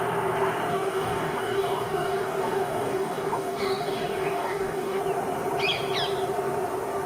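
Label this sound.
electric locomotive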